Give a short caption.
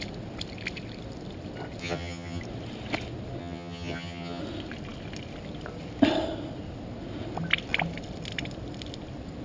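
Water sloshing faintly inside a plastic coolant expansion tank as it is shaken to rinse it out, with small clicks and knocks of the plastic.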